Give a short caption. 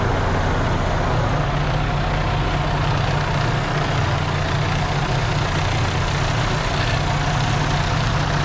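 Semi truck's diesel engine idling, loud and steady, left running before shutdown after a long, heavily loaded mountain climb.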